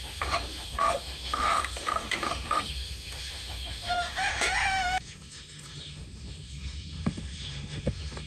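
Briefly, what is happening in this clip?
Village chickens calling.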